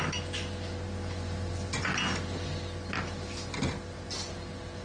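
A few separate light clicks and clinks of small metal hand tools being picked up and put down on a workbench, over a steady low hum.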